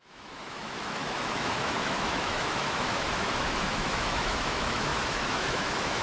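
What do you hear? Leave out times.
Rocky mountain stream rushing over stones and small rapids.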